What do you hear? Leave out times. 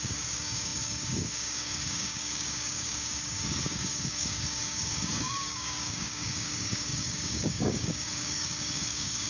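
Steady loud hiss over a constant mechanical hum, with low rumbles now and then.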